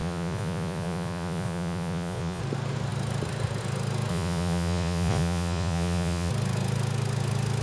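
2011 Hyundai Sonata's engine idling with a steady low hum, heard from behind the car. A single sharp click comes about five and a half seconds in.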